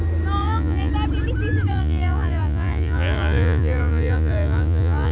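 Can-Am ATV engine running at a steady cruising pace while riding over a dirt track, a constant low drone.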